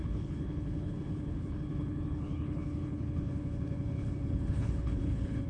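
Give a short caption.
VDL SB200/Wright Pulsar single-decker bus heard from inside the passenger saloon: its diesel engine runs steadily under way with a constant low road rumble.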